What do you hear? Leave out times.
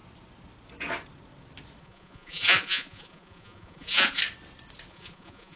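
Canvas cloth rustling as it is folded and pressed over a stretcher-bar corner.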